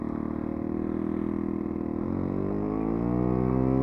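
Flair SE5A model plane's engine running steadily at low throttle, then opened up about two seconds in, its pitch rising and getting louder.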